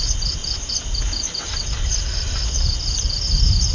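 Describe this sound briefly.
Night insects chirping in a steady chorus of fast pulsing trills.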